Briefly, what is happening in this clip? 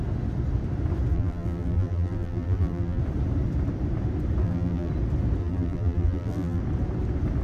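Steady low rumble of a Boeing 787-9 airliner heard from inside the cabin.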